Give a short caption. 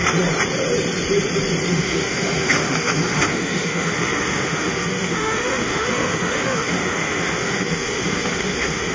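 Laser marking machine engraving a metal dog tag, marking the black outline of a colour design.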